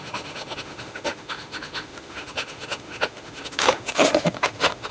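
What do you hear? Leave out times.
Latex balloon sculpture being handled and marked with a paint pen.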